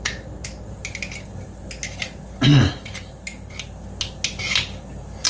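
Small scattered clicks and taps as electrolytic capacitors are handled and their leads pushed through the holes of a circuit board. One brief vocal sound, the loudest thing, comes about two and a half seconds in.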